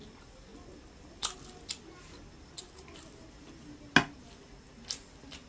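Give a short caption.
Mouth sounds of a person eating.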